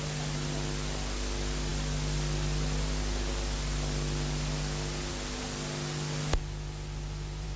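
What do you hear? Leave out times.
Steady hiss and mains hum on an old analog videotape sound track, with no audible room sound.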